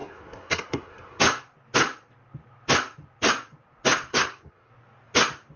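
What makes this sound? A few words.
wooden lever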